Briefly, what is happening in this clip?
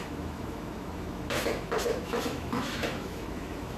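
A kitchen utensil knocking and scraping against a plastic mixing bowl as the mixture is scooped out: two taps early.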